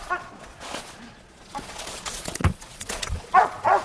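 A hunting dog barking: one short bark near the start and two more near the end. In between, brush and dry leaves rustle and crunch underfoot.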